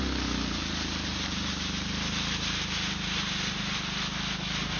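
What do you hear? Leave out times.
Pickup truck engine running under load and revving up and down, towing a heavy roll of woven wire fence on a strap. The sound changes abruptly at several cuts.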